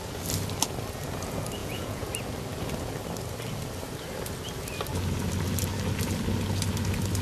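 Small open wood fire crackling with scattered sharp pops under a cooking pot; a steady low hum comes in about five seconds in.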